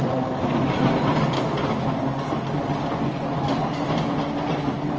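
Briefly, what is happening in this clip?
Stockport Corporation Tramways open-top double-deck electric tram running away along the track.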